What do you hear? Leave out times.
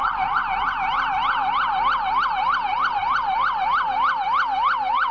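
Fire engine sirens. A siren falls in pitch as one truck passes and moves away.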